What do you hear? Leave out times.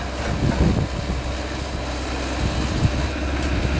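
Excavator demolishing a timber-framed house: its diesel engine running steadily under repeated cracks, crunches and knocks of timber and debris being crushed.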